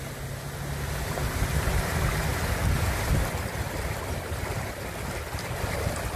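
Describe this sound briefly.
Muddy flash-flood runoff rushing down a dirt wadi channel, a steady rushing noise.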